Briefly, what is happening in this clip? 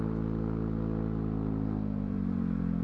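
Honda Scoopy scooter's single-cylinder engine working hard on a steep uphill climb.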